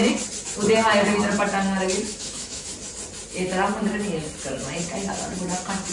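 Nail file rubbing on false fingernails in repeated strokes as they are shaped, with a woman's voice talking over it in two stretches.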